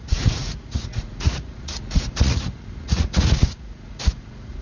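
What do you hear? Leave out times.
Propane flame effects firing fireballs in quick, irregular volleys of sudden blasts.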